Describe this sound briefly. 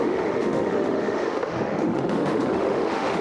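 Many fireworks and firecrackers going off at once, a dense, continuous crackle of pops and bangs.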